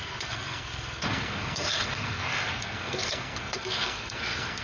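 Water spinach frying and sizzling in a metal wok while a steel spatula stirs it, with sharp clinks and scrapes of the spatula against the pan a few times.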